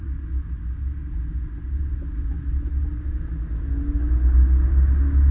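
Borla aftermarket exhaust on a 2013 Hyundai Veloster Turbo's 1.6-litre turbocharged four-cylinder, a deep rumble while driving. It is quieter at first, then rises in pitch and level as the car accelerates, about three and a half seconds in.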